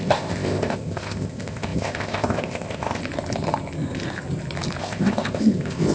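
Hands squeezing and kneading thick lather and soaked soap in a basin of soapy water. The foam squelches with irregular wet crackles and pops, a little louder near the end.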